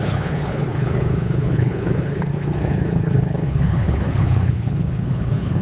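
A motor running with a steady low hum, swelling slightly in the middle and easing off near the end.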